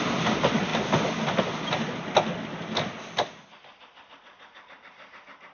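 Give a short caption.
Vintage railway carriages behind an LBSCR Terrier 0-6-0T tank engine rolling past, their wheels clicking over the rail joints with a few sharper clacks as the sound fades.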